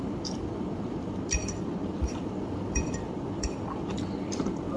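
A person chewing a mouthful of noodles close to the microphone, with about six small sharp clicks spread through, over a low steady room hum.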